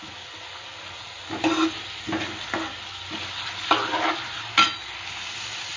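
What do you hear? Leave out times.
Diced onions sizzling in hot oil with mustard seeds and cumin in a metal kadhai. A steel ladle stirs them, scraping and clicking against the pan in spells.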